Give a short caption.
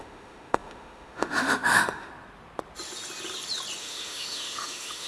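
A few light footstep clicks and a brief rush of noise.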